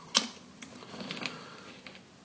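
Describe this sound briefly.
A few faint, sharp clicks over quiet room tone.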